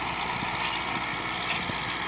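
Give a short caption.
Zetor 8111 tractor's diesel engine working under load with a Howard power harrow churning through dry, cloddy soil: a dense, steady clatter over a low engine hum, with scattered sharp clicks.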